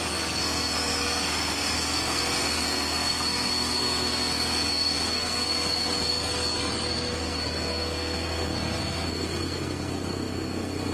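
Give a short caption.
Heavy diesel truck engines labouring up a steep climb in low gear, running loud and steady, with a steady high-pitched whine above the engine noise.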